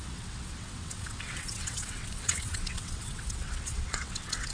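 Thin stream of water trickling over a raw potato as hands rub it clean: faint splashing and dripping that starts about a second in, with one sharper drip about halfway through.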